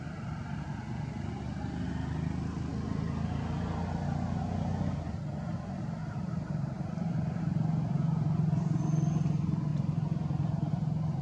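A motor vehicle engine running with a steady low drone, growing louder about seven and a half seconds in.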